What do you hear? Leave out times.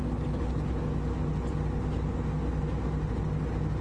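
Steady engine and road noise heard inside the cabin of a moving vehicle, a constant low hum that holds even throughout.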